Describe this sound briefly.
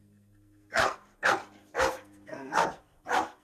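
Young German Shepherd barking at a pink cobweb duster.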